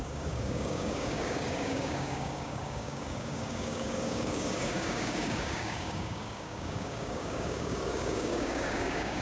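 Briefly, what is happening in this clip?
Heavy goods lorries driving past one after another, each truck's diesel engine and tyre hiss swelling as it comes close and fading as it goes, several times over.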